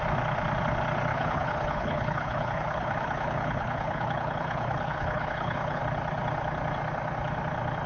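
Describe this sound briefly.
Diesel engine of a Freightliner Cascadia semi tractor idling steadily with the hood open, a low drone under a hiss.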